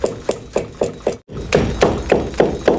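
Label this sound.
carpet loom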